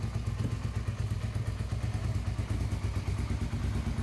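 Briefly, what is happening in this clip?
Suzuki SV650S's 645 cc V-twin engine idling steadily.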